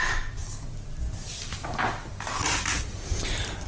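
Rotary paper trimmer at work: the cutting head sliding along its rail and slicing through a printed paper cover, a brief swell of cutting noise at the start, followed by a few light clicks and paper rustles as the sheet is handled.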